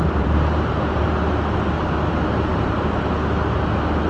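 Steady room background noise: an even hiss with a low hum underneath, unchanging throughout.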